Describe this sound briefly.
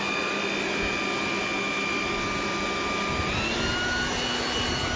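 Electric leaf blower running, a steady whine over a rush of air.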